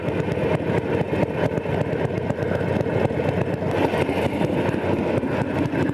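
Motorcycle engine running at low revs, a steady, rapid, even pulsing from the exhaust.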